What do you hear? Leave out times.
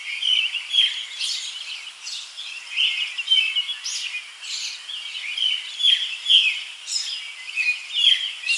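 A chorus of small birds chirping and twittering without a break, many short overlapping calls that rise and fall in loudness.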